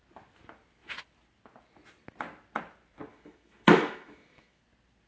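A dog rummaging with its nose in a plastic toy bucket full of rope and rubber toys: a string of short knocks and rustles, the loudest about three and a half seconds in, then it goes quiet.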